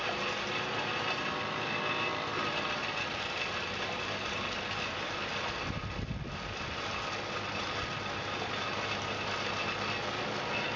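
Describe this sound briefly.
Two-stage snowblower engine running steadily under load, its upgraded impeller throwing wet snow.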